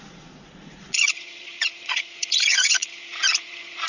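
Small, sharp clicks and ticks of a spinning fishing reel being handled, coming in several quick clusters from about a second in.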